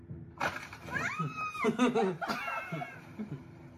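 A sudden crash, then a person's long high yell and more shouting from the people in a fail clip.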